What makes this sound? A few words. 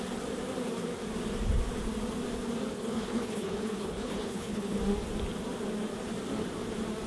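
honey bee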